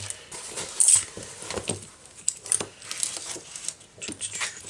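Magnets clicking down one by one onto a stainless steel tabletop, with the crinkly plastic cover of a diamond painting canvas rustling as hands smooth it flat. The sharpest click comes about a second in.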